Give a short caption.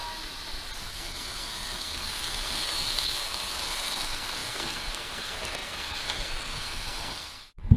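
Diced venison sizzling as it fries in a pan on a portable gas canister stove.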